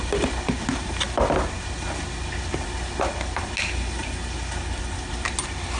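Kitchen containers handled on a countertop: a plastic snap-on lid pressed onto a can, with a quick run of clicks and a knock. Then come a couple of sharp clicks and a few light taps as a metal tin of sugar is picked up and a metal spoon dipped into it.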